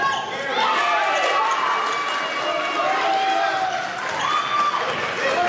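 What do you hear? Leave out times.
Basketball bouncing on a hardwood gym floor during play, with players' and spectators' voices echoing through the large gym.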